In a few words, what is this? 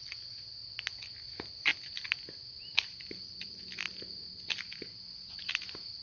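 footsteps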